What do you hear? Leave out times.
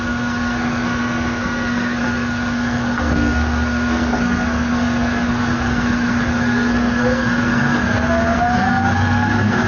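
JR East E353 series electric train heard from inside the motor car as it pulls away from a station.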